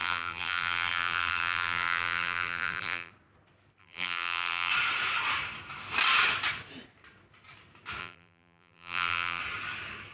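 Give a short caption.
Yellow toy backhoe loader's gears whirring as it rolls across a tiled floor. There are three runs, each starting loud and fading out.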